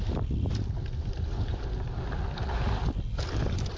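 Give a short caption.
Wind buffeting a GoPro action camera's microphone while a Giant TCX gravel bike rolls along a dirt trail on its 38 mm WTB Riddler tyres, with frequent knocks and rattles from the bike over bumps.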